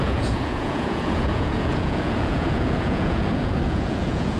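Wind rumbling on the microphone over the steady wash of surf against the rocks.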